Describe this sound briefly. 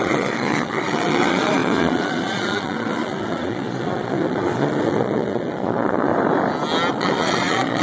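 Supermoto dirt bike engines racing, their pitch climbing as the riders accelerate and dropping as they back off, over and over.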